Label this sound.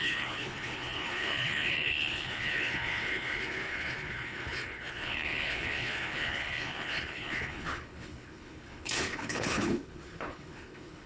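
hair clippers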